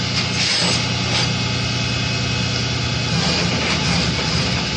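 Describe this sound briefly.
Flatbed tow truck's engine idling with a steady low hum.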